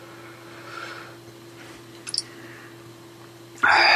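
A man's hiccup near the end: a sudden throat sound that dies away over about half a second, after two faint clicks a little past two seconds in.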